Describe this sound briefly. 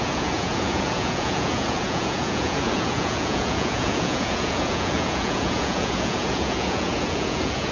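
Rushing whitewater of a river's rapids and waterfall.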